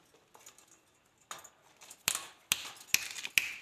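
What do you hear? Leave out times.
Irregular clicking and light metallic rattling of a wire bird cage, its bars knocked and shaken in uneven clusters.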